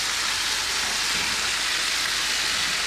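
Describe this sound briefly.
Meat, potatoes and tomatoes sizzling steadily as they fry in a non-stick pan, with a few light knocks of a fork against the pan now and then.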